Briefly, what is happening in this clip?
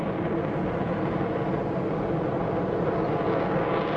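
Jet Waco biplane (Taperwing Waco with a radial piston engine and a jet engine slung underneath) flying aerobatics.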